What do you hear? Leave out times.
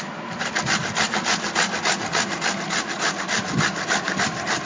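Cucumber being grated by hand on a flat, round stainless-steel grater.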